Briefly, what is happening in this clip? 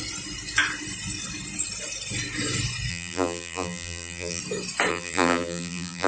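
A spatula scraping and tapping against a non-stick kadai while stirring freshly added ginger paste into a frying onion-tomato masala.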